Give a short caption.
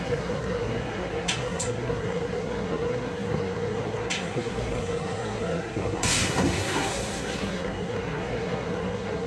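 Railcar restroom toilet flushing: short spurts of water hiss into the stainless steel bowl, with a few sharp clicks.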